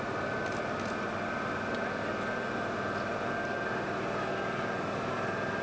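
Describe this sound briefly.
Locomotive standing at the platform with its cooling blowers and electrical equipment running: a steady loud hum with a high whine held over it.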